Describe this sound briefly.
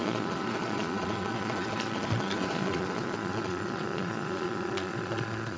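Model goods train rolling along the track: the wagons' wheels click irregularly over the rail joints, over a steady electric hum.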